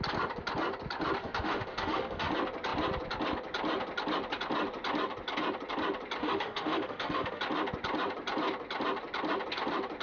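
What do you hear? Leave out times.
Ruston & Hornsby single-cylinder diesel engine running steadily at slow speed, its valve gear and fuel pump clattering in an even rhythm of beats.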